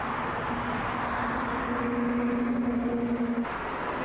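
Road traffic: cars passing on a busy road, with a steady hum in the noise that stops suddenly about three and a half seconds in.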